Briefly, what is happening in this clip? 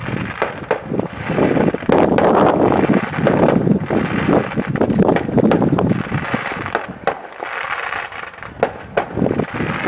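Fireworks going off.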